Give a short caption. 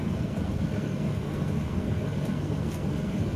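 Steady low rumble inside the cabin of a Boeing 737-800 moving along the runway, from its CFM56 jet engines and wheels, with a few steady low hum tones in it.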